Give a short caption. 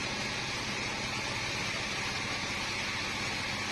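Large sawmill band saw running steadily as its blade cuts lengthwise through a long timber beam, with a constant machine hum underneath.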